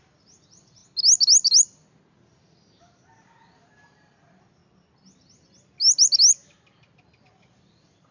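A mantenan (minivet) sings two loud phrases, about a second in and again about six seconds in. Each phrase is a quick run of three or four sharp, rising whistled notes, led in by a few softer short notes, with faint chirps between the phrases.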